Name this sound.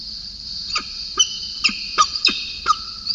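falcon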